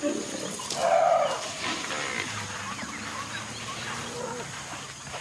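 Asian elephants calling while sparring: a loud call about half a second in, with lower, fainter calls after it.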